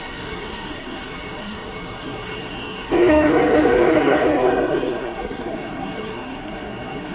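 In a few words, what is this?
diesel locomotive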